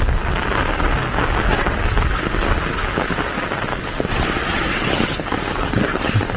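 Steady rain falling on an umbrella held overhead, many small drops ticking on the fabric, with footsteps on wet ground underneath.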